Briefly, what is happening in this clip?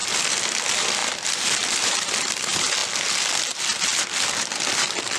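Crumpled brown kraft packing paper crinkling and rustling as it is pulled out of a cardboard box.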